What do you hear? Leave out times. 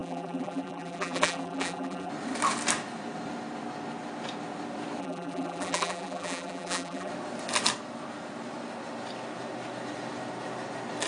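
A wooden rolling pin is rolled and pressed over snow crab legs on a wooden cutting board to squeeze out the meat. It makes irregular clicks, cracks and taps of shell and wood, some in quick clusters, over a steady background hum.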